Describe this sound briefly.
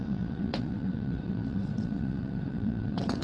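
Wooden dominoes clacking as they topple into one another.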